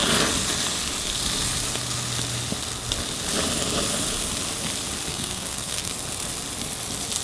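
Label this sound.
sizzling steak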